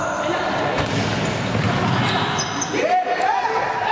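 A futsal ball being struck and bouncing on a wooden indoor court, with echoing hall noise and voices; there is a sharp kick about a second in. About three seconds in, a voice rises into a long held shout as a goal is scored.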